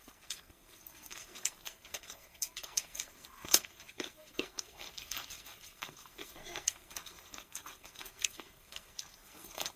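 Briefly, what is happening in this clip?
Close-up eating sounds: a person chewing rice and fried eggplant, with irregular wet mouth clicks and smacks, while her fingers mix rice on the plate.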